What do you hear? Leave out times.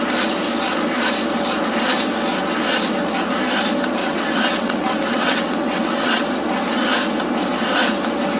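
Case SV280 skid steer's diesel engine running steadily under load while a hydraulic auger drive turns a tree planer bit down into a tree stump.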